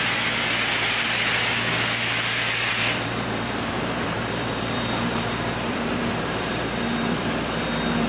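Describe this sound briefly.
0-4-0 steam tank locomotive crossing a trestle with a steady low running sound and a faint regular beat.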